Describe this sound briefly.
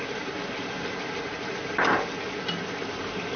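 Mutton pieces cooking in oil and their own juices in an aluminium pot, a steady bubbling sizzle.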